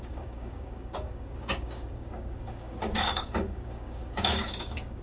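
Ratchet wrench clicking in two short runs, about two and a half seconds in and again about a second later, as a terminal nut is tightened; a few faint taps come before.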